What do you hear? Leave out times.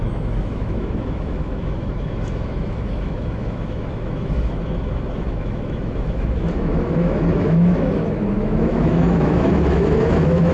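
Scania L94UB single-deck bus heard from inside the saloon, its engine pulling with a rising pitch.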